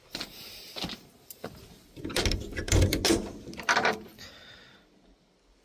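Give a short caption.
Handling noise.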